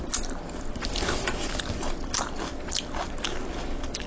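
Someone chewing leaf-wrapped rice (ssambap) with crisp lettuce, a string of small crunches and clicks, the sharpest about a third of a second in. Light handling sounds of the spoon and leaves as a wrap is made mix in.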